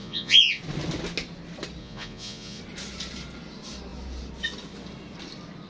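Caged pigeons and cockatiels stirring, with wings flapping and scattered light clicks. About half a second in comes one sharp bird call that slides down in pitch.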